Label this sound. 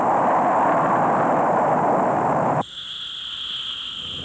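rocket, explosion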